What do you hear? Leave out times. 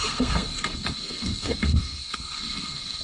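Asian elephant trumpeting.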